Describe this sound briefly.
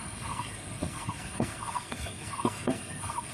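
Wooden rolling pin rolling dough out thin on a round wooden board: a soft repeating rolling rhythm.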